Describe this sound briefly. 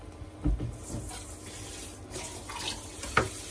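Kitchen sink tap running in short spells, with a few sharp knocks of kitchenware, over a steady low hum.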